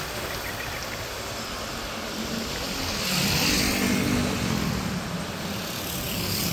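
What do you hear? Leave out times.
Motorcycle riding through city traffic, heard from the rider's seat: steady engine and road noise among passing cars.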